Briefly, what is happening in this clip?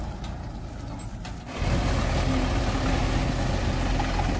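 Diesel engines running steadily.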